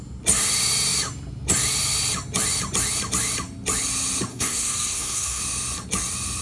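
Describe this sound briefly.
Diversitech Drain Cat nitrogen gun blowing out a clogged air-conditioner condensate drain line.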